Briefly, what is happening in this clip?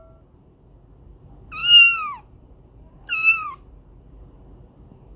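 A brief call.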